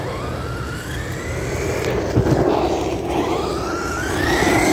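Electric RC car's motor whining up in pitch as it accelerates, twice in succession, with a sharp knock between the two runs.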